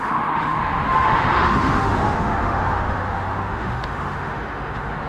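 A road vehicle passing on the bridge beside the walkway: tyre and engine noise swells to a peak about one and a half seconds in and fades away, over a steady background of traffic noise.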